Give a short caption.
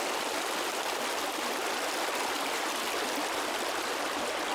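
Shallow, stony stream flowing.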